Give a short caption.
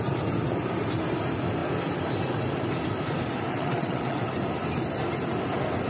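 A long freight train of open-top wagons rolling past at steady speed. Its wheels clatter continuously over the rail joints.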